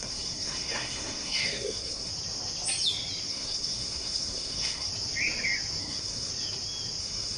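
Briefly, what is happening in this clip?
Steady high-pitched chorus of insects, with scattered short bird chirps and calls over it.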